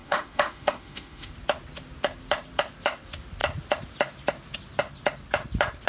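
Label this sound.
knife chopping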